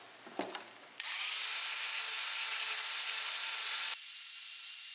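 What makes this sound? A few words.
angle grinder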